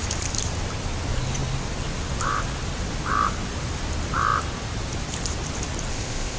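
Three short bird calls, each a fraction of a second long and about a second apart, over steady outdoor background hiss.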